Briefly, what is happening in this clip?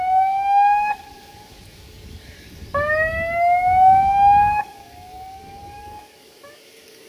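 A diesel train engine running with a steady hum that grows louder.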